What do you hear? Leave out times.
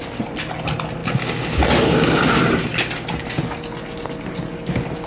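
Pit bull eating from a metal plate: scattered clinks and scrapes of the plate as it licks and chews.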